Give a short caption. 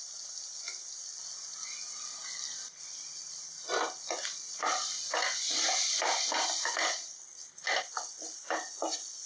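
Thick onion-tomato masala frying in a nonstick pan with a steady sizzle while a wooden spatula stirs it, giving many quick scrapes and knocks against the pan.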